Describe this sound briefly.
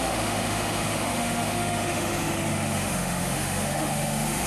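Bobcat T300 compact track loader's diesel engine running steadily while the machine drives and lowers its bucket, its note stepping up and down several times as engine speed changes.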